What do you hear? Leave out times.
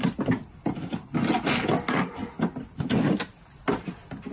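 Wooden hive frames clattering and knocking against the hive box as a metal hive tool pries them loose and they are lifted out. The knocks come irregularly.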